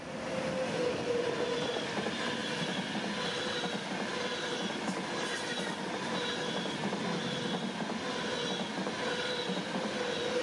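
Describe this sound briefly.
ÖBB Railjet passenger train hauled by a Taurus electric locomotive passing through the station at speed.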